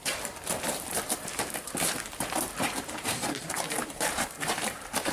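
Several people's footsteps crunching on gravel, an irregular run of short scuffs and crunches.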